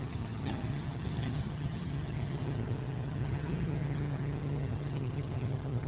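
An engine running steadily with a low hum, with voices talking over it.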